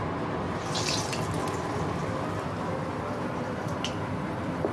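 Hot oil sizzling steadily in a kadai as urad dal vada batter deep-fries, with a brighter burst of sizzle about a second in as a piece of batter drops into the oil. A couple of short clicks near the end.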